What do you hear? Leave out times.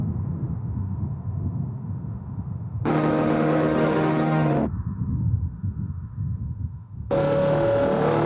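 Road vehicle engines in short clips that cut in and out abruptly.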